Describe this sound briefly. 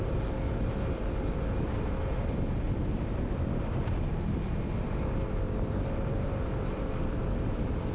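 Motorcycle engine running while riding, its pitch rising and falling gently with the throttle, over a steady rush of wind and road noise on the microphone.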